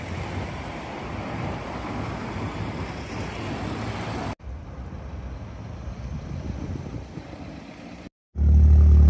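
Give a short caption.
Cars driving past on a street.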